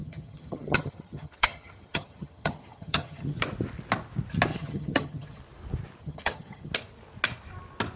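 Pickaxe striking hard-packed earth again and again, breaking up the ground to dig a hole: sharp hits about two a second, each with a dull thud, with a short pause a little past the middle.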